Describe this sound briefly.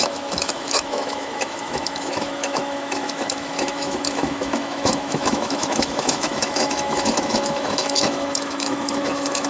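Dense, irregular clicking and scratching heard underwater: crabs' shells and legs knocking and scraping against the wire mesh of a crab trap as they crowd onto the bait. Under it runs a faint steady hum.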